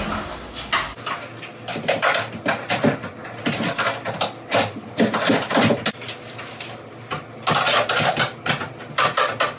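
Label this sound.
handling knocks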